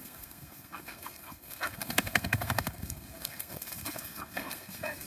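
Puppies moving about on a trail covered in fallen leaves: faint rustling, with a quick rattle of small clicks about two seconds in that lasts about a second.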